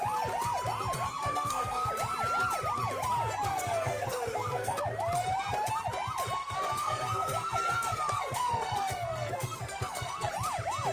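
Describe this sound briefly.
Police vehicle sirens sounding together.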